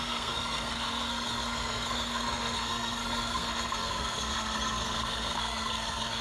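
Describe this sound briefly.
Mini beauty-sponge washing machine, a toy-sized washer powered by two AA batteries, running steadily with a sponge in soapy water in its drum. Its small electric motor hums at one even pitch.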